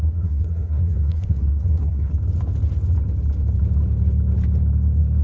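Steady low rumble of a Toyota car's engine and tyres heard from inside the cabin while driving, growing slightly louder.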